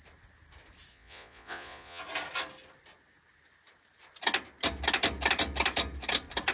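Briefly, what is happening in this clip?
Starter motor on a Holden six-cylinder engine trying to crank.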